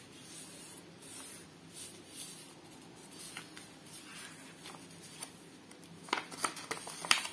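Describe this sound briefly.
A sheet of paper being folded and creased by hand: crackles, clicks and scrapes as fingers press down folds and slide along the sheet.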